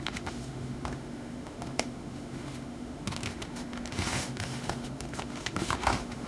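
A sheet of printer paper being folded and creased by hand: scattered light crinkles and taps, then a denser run of rustling and crinkling from about halfway through as a squash fold is pressed flat.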